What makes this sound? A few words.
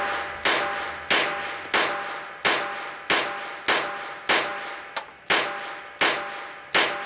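pistol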